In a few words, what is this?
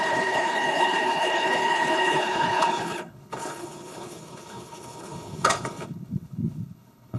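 crane motor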